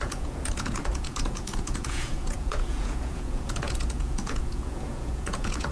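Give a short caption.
Typing on a computer keyboard: a fast, irregular run of key clicks with short pauses, over a low steady hum.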